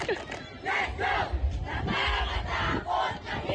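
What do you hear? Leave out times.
A large cheerdance squad shouting a cheer yell together, with crowd voices mixed in and many short sharp hits through it.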